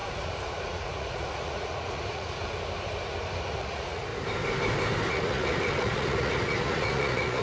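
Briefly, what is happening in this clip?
A diesel locomotive hauling a freight train rolls past with a steady rumble.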